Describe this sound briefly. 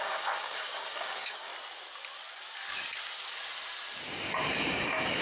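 A few short, sharp clicks and taps, with handling of wood and metal folding-table brackets.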